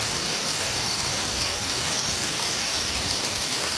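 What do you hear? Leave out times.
Hand-held concrete cutting saw with a large diamond blade grinding steadily through a concrete slab: a continuous loud, hissing grind with a high whine, unchanged throughout.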